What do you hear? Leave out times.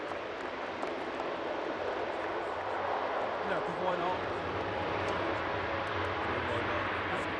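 Twin Rolls-Royce AE 2100 turboprop engines and six-blade propellers of a C-27J Spartan transport aircraft, with a steady propeller drone as it lands.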